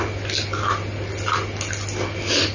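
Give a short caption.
A person chewing food.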